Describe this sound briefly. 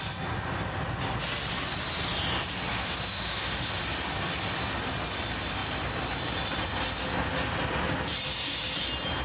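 Norfolk Southern freight train passing.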